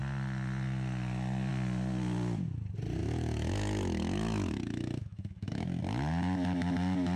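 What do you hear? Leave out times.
RXF 150 pit bike's single-cylinder four-stroke engine being ridden hard.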